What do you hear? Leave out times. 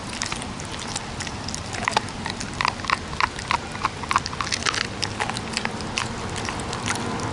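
Dog gnawing a raw beef rib.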